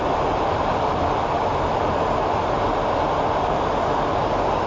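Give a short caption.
Workshop dust collector running steadily, a constant rush of air and motor noise.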